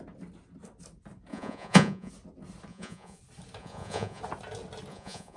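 Outer window seal's metal clips being pressed into the holes of a steel Ford Bronco tailgate by hand: rustling and small clicks, with one sharp knock about two seconds in.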